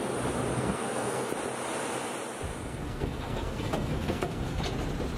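Wind rushing over the microphone and road noise from a moving vehicle, with the low rumble growing heavier about halfway through.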